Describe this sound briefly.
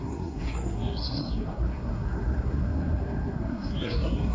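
Small birds chirping and trilling now and then, faint, over a steady low background rumble.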